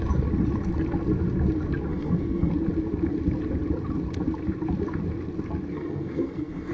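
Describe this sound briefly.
Underwater ambience heard through a submerged camera.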